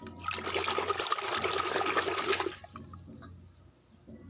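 A hand swishing and splashing in a bucket of soapy water for about two seconds, loud, then dying down to quieter drips and small splashes as a plastic toy is lifted out.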